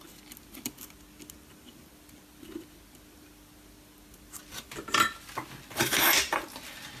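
Small metallic scrapes and clicks as a cloth-covered wire is worked onto the lug terminals of a guitar's metal control plate and blade switch, mostly quiet at first and then a cluster of handling noises about four and a half seconds in.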